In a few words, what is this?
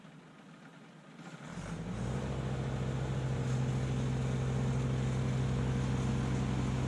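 tractor engine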